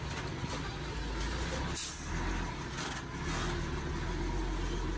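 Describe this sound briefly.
Heavy diesel earthmoving machinery running steadily under load, with occasional sharp metallic clanks.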